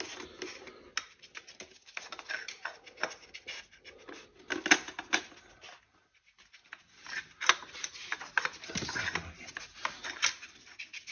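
A dog working a plastic treat-puzzle board with its nose and paws: irregular small plastic clicks, knocks and scrapes as lids and pegs are pushed and shifted, with a brief lull about halfway through.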